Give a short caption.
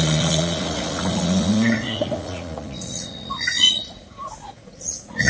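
Hyundai i10 hatchback's engine revving as the car pulls away, fading with distance.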